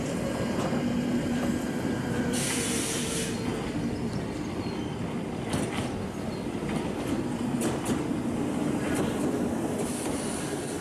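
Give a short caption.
London Underground 1995 Stock Northern line train approaching and running into the platform, growing louder. Its wheels click sharply over the points and rail joints, and a motor whine falls slowly in pitch as the train slows.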